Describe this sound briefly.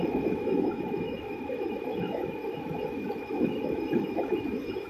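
White water of a stream rushing over boulders in rapids: a dense, low rumble that rises and falls unevenly, with a faint steady high-pitched whine above it.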